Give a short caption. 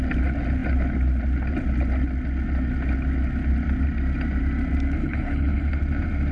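Polaris ATV engine running steadily at trail speed, heard from on the machine, with a few sharp knocks and rattles from bumps in the dirt trail.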